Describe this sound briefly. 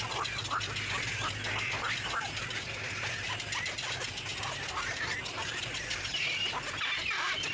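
Many birds calling at once: a steady chatter of short, harsh calls.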